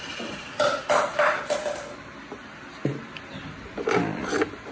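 Handling noises as a foam air filter is worked onto the air box's intake flange by a gloved hand. There are a few short rubbing and knocking sounds, clustered about half a second in and again around two and a half to three and a half seconds in.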